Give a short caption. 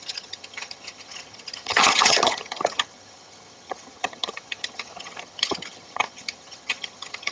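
Irregular plastic clicks, clatters and short rustling bursts of a collection of felt-tip markers being gathered and handled, with knocks from the tablet being moved about.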